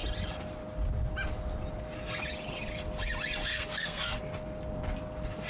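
Wind buffeting the microphone over a steady thin hum, with a run of short high chirps from about two to four seconds in.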